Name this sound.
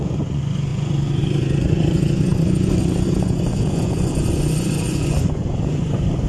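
motorcycle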